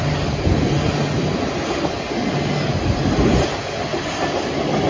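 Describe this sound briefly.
Loaded coal hopper cars of a freight train rolling past, a steady rumble of steel wheels on the rails.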